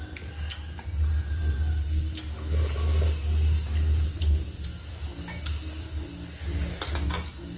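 Someone eating noodle soup: soft slurps and small clicks of a spoon and chopsticks against a ceramic bowl, over a steady low hum.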